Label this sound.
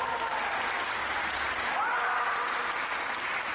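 applause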